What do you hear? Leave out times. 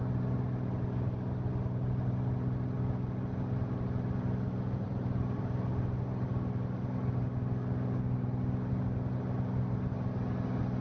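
Light aircraft's engine and propeller droning steadily in cruise flight, heard inside the cabin as a constant low hum with steady rushing noise.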